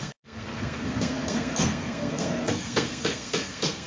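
Regular mechanical clicking clatter, about four to five sharp clicks a second, over a steady workshop background noise. It starts about a second in, after a brief dropout.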